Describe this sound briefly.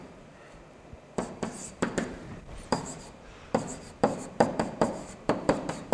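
Stylus writing on an interactive whiteboard: clusters of short taps and scratchy pen strokes as characters are written, with brief pauses between groups.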